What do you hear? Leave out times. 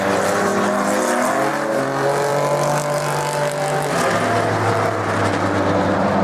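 Several V6 modified race cars lapping an oval track, their engines running together and passing by, the overlapping engine notes shifting in pitch as they accelerate and ease off.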